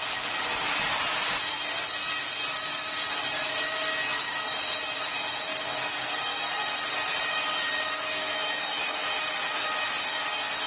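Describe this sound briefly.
Wood being sawn.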